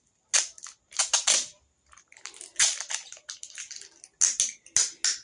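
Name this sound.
adhesive tape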